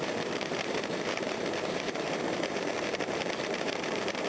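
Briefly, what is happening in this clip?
A small engine running steadily at an even pitch under a constant rushing noise, with no clear changes in speed.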